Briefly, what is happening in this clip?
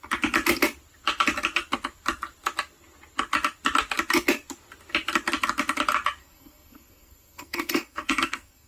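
Typing on the mechanical keyboard of a Freewrite Smart Typewriter.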